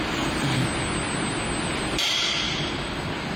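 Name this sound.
room noise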